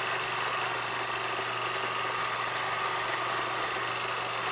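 Film projector running: a steady mechanical whir with a constant low hum and an even hiss.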